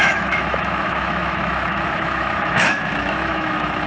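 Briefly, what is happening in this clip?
2005 New Holland backhoe loader's diesel engine running steadily while the loader arms bring the front bucket down, its pitch stepping up and down slightly a few times.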